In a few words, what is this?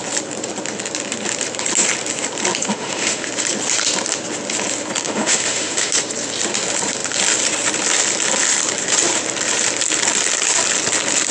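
plastic bag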